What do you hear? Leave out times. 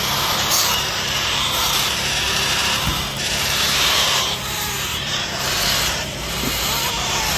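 A brood of parrot chicks making continuous raspy, buzzing begging calls together, over a steady low hum.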